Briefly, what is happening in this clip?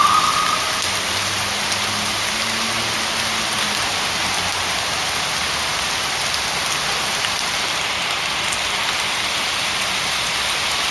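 Light rain falling steadily on a concrete patio.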